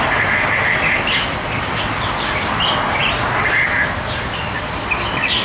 桃米社區工坊, Puli Township, Nantou County - Birds and Traffic Sound
Birds singing, Traffic Sound
Zoom H2n MS+XY